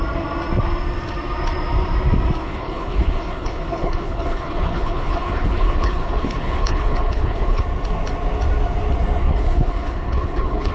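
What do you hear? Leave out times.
Electric bike motor whining under way.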